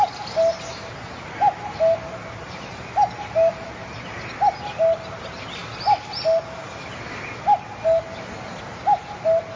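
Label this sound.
cuckoo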